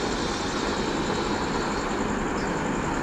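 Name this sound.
ambient drone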